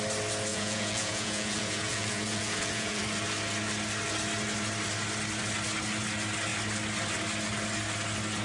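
Önal Makine FPM 1500 hazelnut threshing machine running: a steady drive hum under a dense, even hiss and rattle of husks and nuts passing through the drum and over the shaking sieves.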